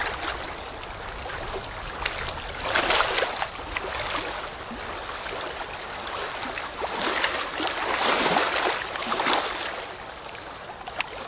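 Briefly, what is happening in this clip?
Water gurgling and trickling in a goldfish aquarium: a continuous rushing noise that swells now and then.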